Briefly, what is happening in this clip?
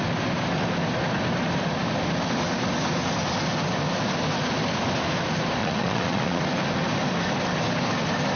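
Empty coil steel cars of a freight train rolling past: a steady rumble and clatter of steel wheels on the rails.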